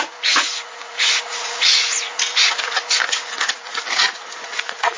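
A latex party balloon being blown up by mouth: short breathy puffs into the balloon, with the squeaky rub of fingers on the stretched latex as the neck is pinched to tie it.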